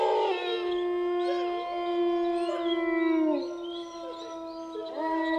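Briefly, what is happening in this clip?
Wolves howling together in several long, overlapping howls at different pitches, some gliding while others hold steady.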